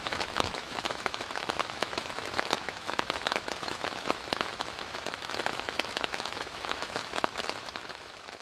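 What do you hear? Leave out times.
Steady rain falling on a camping tarp overhead, a dense patter of many separate drop hits.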